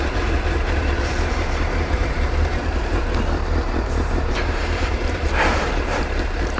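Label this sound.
motorcycle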